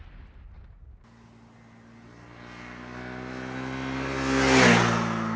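Honda CBR300R's single-cylinder engine as the motorcycle approaches at a steady speed, growing louder, and passes by about five seconds in, its pitch dropping as it goes past and then fading. A low rumble dies away in the first second.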